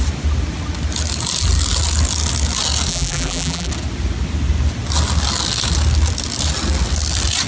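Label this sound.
nail scratching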